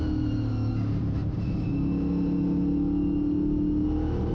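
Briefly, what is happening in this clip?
Late model stock car's V8 engine heard from inside the car at racing speed.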